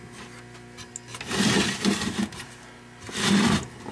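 Rustling and rubbing of hands handling flat ribbon cables and pushing a connector into the open unit's circuit board. There are two bursts of handling noise: a softer one about one and a half seconds in, and a louder, shorter one near the end.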